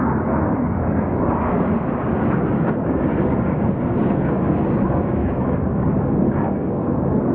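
Steady, loud jet roar of RAF Red Arrows BAE Hawk T1 jets and their Adour turbofan engines passing overhead in display, heard from the ground.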